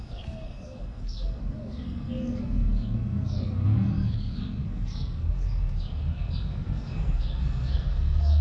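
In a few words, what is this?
bird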